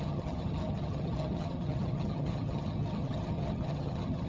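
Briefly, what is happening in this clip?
Small-block V8 engine of a supermodified race car running loud, heard from its own open cockpit.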